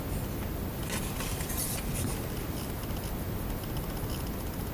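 Plastic model-kit parts being handled: a sharp click about a second in, then about a second of crinkly rustling, like the plastic bags of the sprues, over a faint steady hiss.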